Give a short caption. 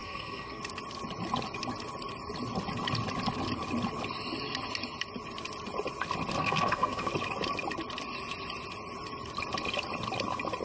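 Underwater recording.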